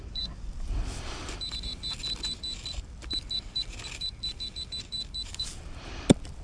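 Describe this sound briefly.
Metal detector beeping.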